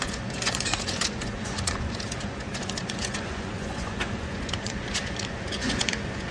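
Crinkling and crackling of a plastic anti-static shielding bag being handled and opened, over a steady low hum.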